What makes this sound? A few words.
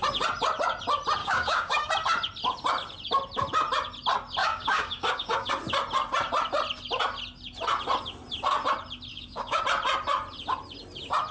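chicken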